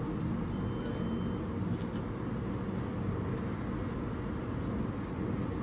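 Steady low rumble of background noise, with a faint brief high tone about half a second in.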